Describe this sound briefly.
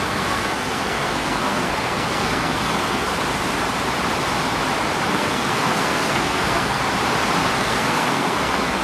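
Steady rush of wind and sea water past a passenger ship under way, an even hiss with no breaks.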